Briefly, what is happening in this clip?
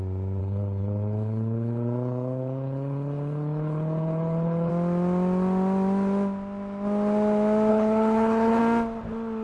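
Renault Clio 3 R.S. Cup's naturally aspirated 2.0-litre four-cylinder engine with an Akrapovič Evolution full exhaust, heard from inside the cabin under acceleration.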